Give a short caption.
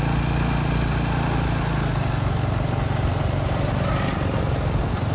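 Engine of the vehicle carrying the camera, running steadily as it drives along the street, with a steady rushing hiss.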